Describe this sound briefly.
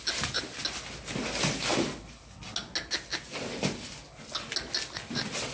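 Water buffalo shifting about on straw bedding: a string of sharp clicks and rustles from hooves and straw, with a few short low sounds mixed in.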